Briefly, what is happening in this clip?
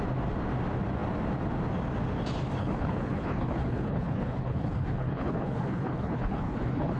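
Boeing 777 jet engines giving a steady, loud roar.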